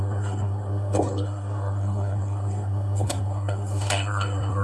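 Small shallots dropped into a steel mixer-grinder jar, landing with several light knocks spaced irregularly a second or more apart, over a steady low hum.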